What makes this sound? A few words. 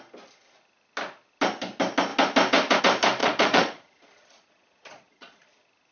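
knife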